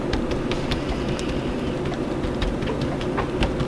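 A gloved hand smearing and working melted white chocolate with crushed Oreo pieces across a lined table, a faint crackly patter of small wet ticks over a steady low hum. The chocolate is kept moving as it cools so that it sets without blooming.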